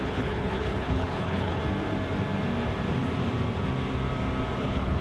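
Fendt 1050 Vario's six-cylinder diesel engine running steadily close by.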